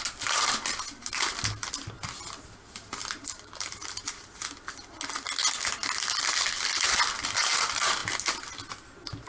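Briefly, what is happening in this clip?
Foil wrappers of Panini Elite Extra Edition baseball card packs being torn open and crinkled by hand, a string of sharp tearing and rustling crackles.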